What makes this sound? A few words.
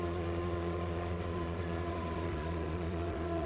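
excavator engine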